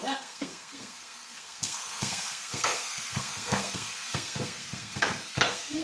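Chicken pieces sizzling as they are scraped from a glass baking dish into a pot of hot oil and burnt curry. A spoon knocks and scrapes against the dish and pot many times, and the sizzle swells about one and a half seconds in.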